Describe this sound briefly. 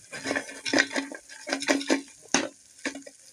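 A utensil stirring and scraping frying pieces of meat around the oily bottom of a large metal can used as a cooking pot, with clinks against the metal.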